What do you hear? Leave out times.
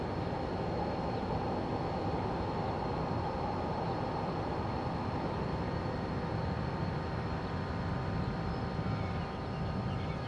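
Steady drone of a ro-ro car carrier's machinery.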